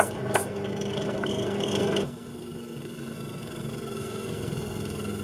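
Homemade disc sander running with a block of wood held against its sanding disc, with a few sharp knocks in the first second. About two seconds in the sanding stops and the sander runs on alone, quieter, with a steady whine. Its motor bearing is worn out.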